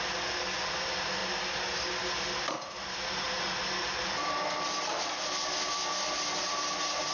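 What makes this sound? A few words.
motor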